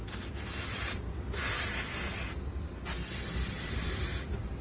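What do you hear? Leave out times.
Aerosol spray lubricant hissing out of the can in three bursts, the last one the longest, onto a car's trunk latch.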